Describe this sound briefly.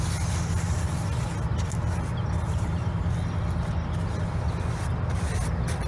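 Paintbrush rubbing a milky liquid wood hardener into soft, rotted window-sill wood: faint scattered brush strokes over a steady low background rumble.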